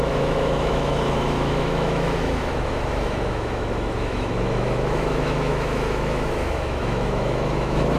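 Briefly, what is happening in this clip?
BMW C650GT maxi-scooter's parallel-twin engine running under way.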